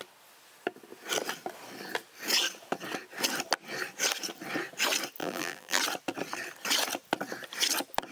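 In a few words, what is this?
hand tool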